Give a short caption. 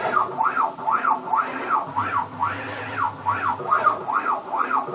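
Stepper motors of a homemade CNC mill making quick jog moves, each a whine that rises and falls in pitch as the motor speeds up and slows down.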